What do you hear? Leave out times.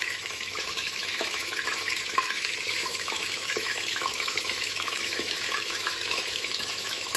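Chicken frying in hot oil in a stainless steel pot: a steady sizzle dense with fine crackles.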